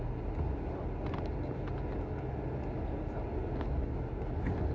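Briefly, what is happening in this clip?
Bus on the move: a steady low engine and road rumble with a few scattered light clicks and rattles.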